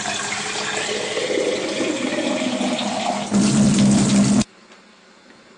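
Kitchen tap running, with water splashing into and pouring out of a glass vase being rinsed in the sink. It gets louder for about a second near the four-second mark, then cuts off suddenly.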